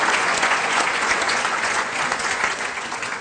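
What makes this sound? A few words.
applause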